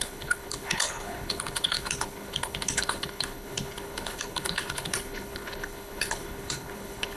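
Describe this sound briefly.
Computer keyboard typing.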